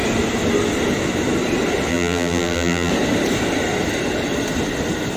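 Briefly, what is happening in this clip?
KRL Commuter Line electric train pulling away, its traction motors whining steadily upward in pitch as it accelerates, over the rumble of its wheels on the rails.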